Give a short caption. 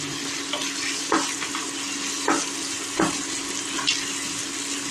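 Sliced onions frying in ghee and oil in a pressure cooker pot, a steady sizzle, while a spatula stirs them and knocks and scrapes against the pot at irregular moments.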